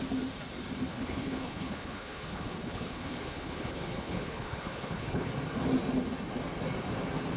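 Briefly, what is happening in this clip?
Passenger train running along the track, heard from aboard: a steady rolling noise from the carriage with a low hum that comes and goes.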